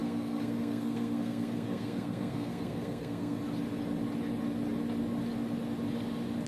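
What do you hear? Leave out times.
Steady low mechanical hum holding two close droning tones.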